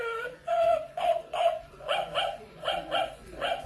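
A run of short, high barking yips, about three a second, coming in quick pairs toward the end.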